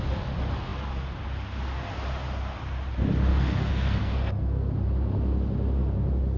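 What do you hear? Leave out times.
Boat engine running with a low, steady rumble, under wind on the microphone and rushing water, in several clips joined by abrupt cuts.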